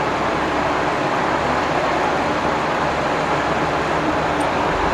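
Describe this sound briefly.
Steady background din of a busy bus terminus: bus engines running and a crowd murmuring under the hall's roof.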